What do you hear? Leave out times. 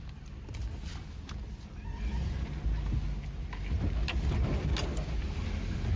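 A car driving over a rough, rain-rutted dirt road, heard from inside the cabin.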